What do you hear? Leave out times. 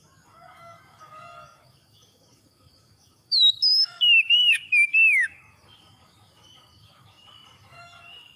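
Oriental magpie-robin (kacer) singing.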